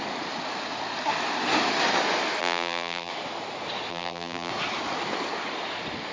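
Steady wash of sea surf on a sandy beach mixed with wind on the microphone, swelling briefly about one and a half seconds in.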